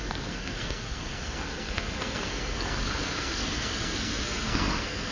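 City street traffic on a rain-wet road: vehicles passing with a steady low rumble and the hiss of tyres on wet pavement.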